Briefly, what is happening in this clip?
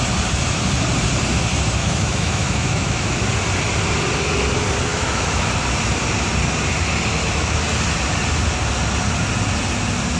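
High-pressure car-wash machine running steadily, with a low motor rumble under the hiss of its water spray.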